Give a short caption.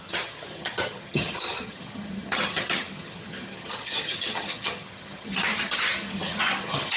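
Metal cutlery clinking and clattering as knives, forks and spoons are picked up and laid down on a plastic tray, in many short, irregular clinks.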